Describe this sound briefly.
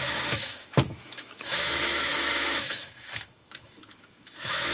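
Krasnogorsk-1 16mm camera's mechanism run with its centrifugal speed governor: a few sharp clicks.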